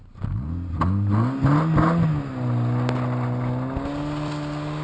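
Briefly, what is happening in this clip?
2009 Honda Civic with a K&N intake and Magnaflow axle-back exhaust, accelerating hard away from the car's standstill start.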